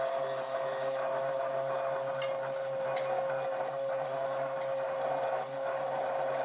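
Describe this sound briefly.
Immersion blender running steadily in a glass measuring cup, blending egg and oil into mayonnaise, with a steady whine over the motor.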